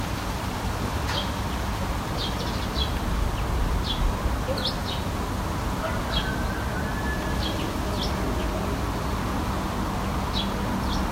Foley, Village, Birds, Ruster
Bird, Birds, Distant, Nature, Ruster, Soundscape, Village